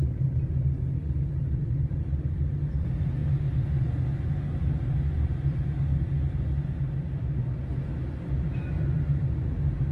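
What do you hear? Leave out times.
Car driving on a city street: a steady low rumble of engine and tyre noise.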